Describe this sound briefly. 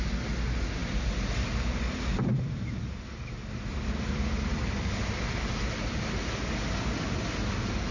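Heavy rain and traffic on a flooded street: a steady wash of rain and water with car engines running underneath, one engine briefly rising in pitch.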